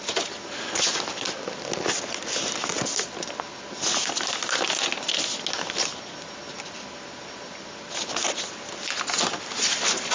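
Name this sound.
paper sleeve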